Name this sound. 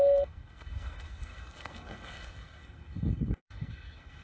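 chime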